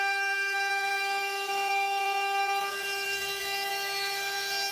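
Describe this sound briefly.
CNC router spindle running with a steady high whine while its bit mills across a wooden cutting board.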